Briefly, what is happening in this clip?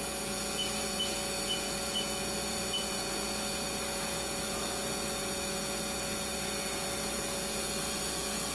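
Steady hum of a running CNC lathe, with several held tones and no change in pitch.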